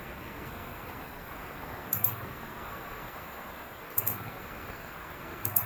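A computer mouse clicked three times, about two seconds apart, each a quick sharp double click, over a faint steady hiss.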